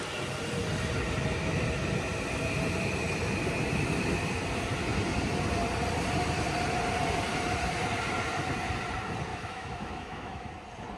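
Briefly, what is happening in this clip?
A train passing close by.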